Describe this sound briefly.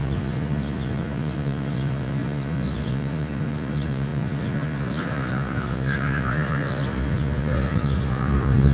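Bombardier Talent 2 (class 442) electric multiple unit braking to a stop, its electric drive whine falling in pitch as it slows, over a steady hum of onboard equipment.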